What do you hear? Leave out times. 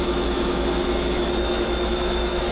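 Doosan Puma 300C CNC turning center powered up and running, a steady hum and whir from the machine with several steady tones.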